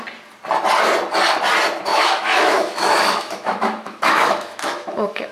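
A flat steel spatula scraping against the inside of a stainless steel saucepan as it stirs a frothy liquid. The metal-on-metal rasping comes in repeated strokes, a little more than one a second, and thins out near the end.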